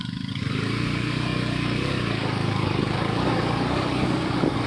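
KTM 250 Duke's single-cylinder engine running under load on a rough dirt track, growing louder about a second in and then holding steady under a broad rushing noise.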